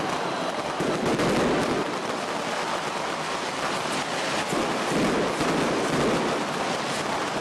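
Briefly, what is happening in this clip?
Aerial fireworks going off in a dense, continuous barrage of bangs and crackling, loud throughout.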